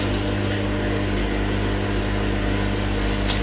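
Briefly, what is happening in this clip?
Steady low hum of a running kitchen appliance.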